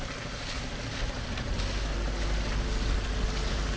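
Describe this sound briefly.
Wind rumbling on the microphone over open sea.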